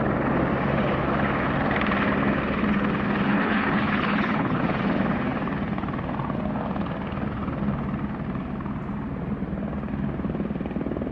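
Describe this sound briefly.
Airbus H125 single-engine turbine helicopter in a low hover, its three-blade main rotor and turbine running steadily.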